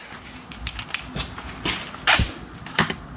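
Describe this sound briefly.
Ratchet wrench clicking in quick, irregular runs as a 10 mm bolt is slowly worked loose, mixed with small knocks of the tool against metal and plastic.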